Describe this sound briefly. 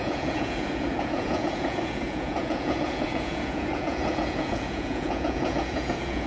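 GO Transit bilevel push-pull train passing at speed, its wheels clattering over the rails.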